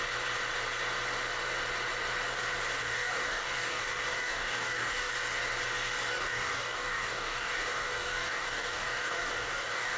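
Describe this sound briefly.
Hot air rework station blowing a steady stream of air, a constant hiss with a steady hum under it, as it heats a NAND flash chip on an iPhone XR logic board to melt the solder for the chip's removal.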